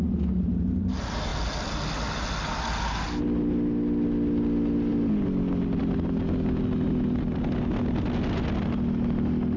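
Can-Am Renegade XMR 1000R ATV's V-twin engine running. A loud rush of noise lasts about two seconds early on. Then the engine pulls steadily on the road, its pitch steps down a little past halfway, and it runs steady after that.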